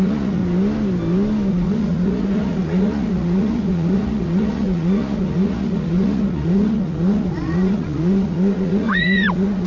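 Jet ski engine running steadily under way, its pitch wavering up and down about twice a second. Near the end comes a brief high rising-then-falling sound.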